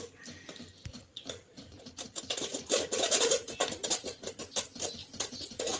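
Steel spoon scraping and pressing thick tamarind-and-date chutney through a stainless-steel mesh strainer, in quick, irregular strokes that cut off suddenly near the end.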